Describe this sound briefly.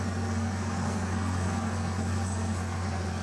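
Chance Rides miniature train locomotive's engine running at a steady pace as the train rolls along, a constant low drone.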